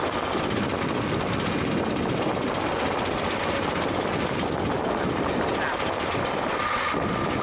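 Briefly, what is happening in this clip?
Small motorboat's engine running steadily as the boat moves across the water.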